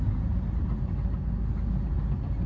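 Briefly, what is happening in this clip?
Scania 113 truck's 11-litre six-cylinder diesel engine running under way, heard from inside the cab, its pitch stepping up and down as the gears are changed.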